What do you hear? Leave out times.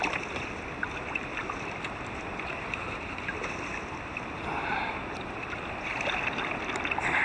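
Water lapping and splashing against a kayak's hull, with wind on the microphone.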